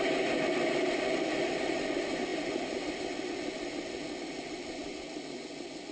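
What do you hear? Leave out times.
Onboard sound of the GoFast amateur solid-fuel rocket climbing: a loud, steady rushing roar of motor and airflow with a droning tone.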